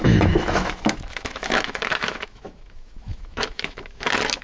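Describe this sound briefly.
Clear plastic parts bag crinkling and rustling as it is handled and opened, with continuous crackling and a few sharper snaps.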